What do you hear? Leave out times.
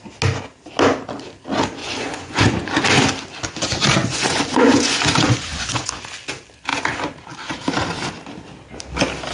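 Cardboard toy box being opened by hand and plastic bubble wrap crinkling as the toy is pulled out, with irregular rustling and a few sharp knocks of the box against the table.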